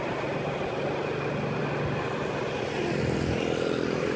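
Motorbike engine running steadily at low road speed, with road and wind noise. It swells slightly about three seconds in as another motorbike comes alongside.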